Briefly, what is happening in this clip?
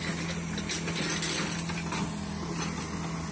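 Komatsu PC45MR mini excavator's diesel engine running steadily under load, with scattered knocks, scrapes and crackles as the bucket digs into soil and drags dry brush.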